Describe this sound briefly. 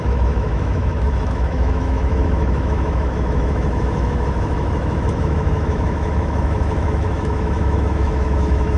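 Detroit diesel engine of a 500-horsepower cabover truck running at low speed as the truck rolls slowly, heard inside the cab: a steady low rumble with a faint steady whine.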